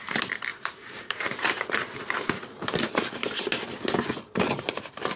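Paper cash envelope rustling and crinkling as fingers open and stuff it, a quick, irregular run of small crackles.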